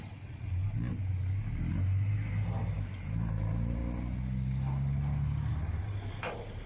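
Heavy diesel engines of a farm tractor and a six-wheel dump truck running close by, the engine note rising and falling as they manoeuvre. Two sharp knocks, one about half a second in and one near the end.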